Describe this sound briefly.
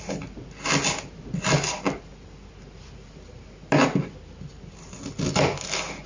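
Kitchen knife slicing fresh ginger on a plastic cutting board: a run of separate, sharp knife strokes against the board, uneven in pace, with short pauses between runs.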